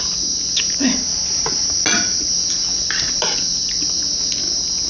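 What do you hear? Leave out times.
Spoons and forks clinking and scraping against ceramic rice bowls while eating, about half a dozen sharp clinks.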